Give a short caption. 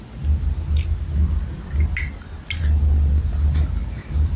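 A hand moving and scooping in shallow water with tadpoles and algae.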